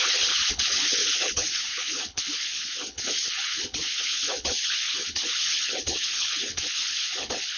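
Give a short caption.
HVLP gravity-feed spray gun spraying a sanding coat of lacquer.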